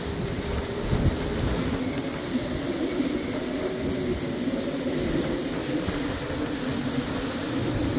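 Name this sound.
wind and rain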